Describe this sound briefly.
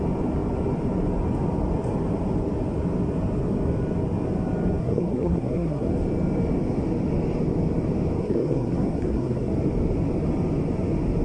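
Cabin noise inside a moving MRT-3 light-rail carriage: a steady rumble of the train running along the elevated track.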